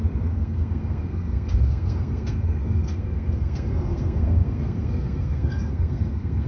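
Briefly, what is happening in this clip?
Passenger train running along the track, heard from inside the carriage: a steady low rumble with occasional light clicks.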